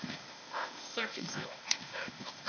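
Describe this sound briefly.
Two dogs play-wrestling, with faint scuffling, a few brief soft dog sounds and scattered clicks.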